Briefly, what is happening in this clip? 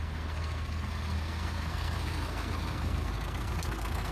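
A procession of old tractors and other vehicles driving slowly past, their engines running at low revs. There is a steady low engine hum throughout, and the sound swells several times as vehicles pass close by.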